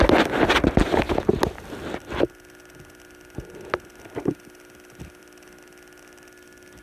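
Loud close clattering and rustling with sharp clicks for about two and a half seconds, typical of a camera being handled. Then a faint steady electrical hum from a TV set playing a videotape, with a few scattered clicks.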